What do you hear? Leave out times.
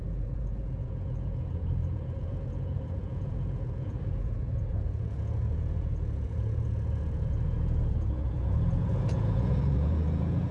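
Diesel engine of a 1979 Kenworth W900A heard from inside the cab while driving. It pulls harder in three stretches and eases off between them.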